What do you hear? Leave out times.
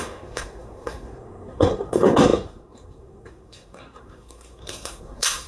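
Cooked snow crab leg shell being cracked and snapped apart by hand: a series of sharp, dry cracks.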